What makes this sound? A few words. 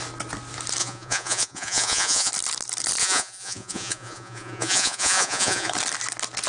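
foil wrapper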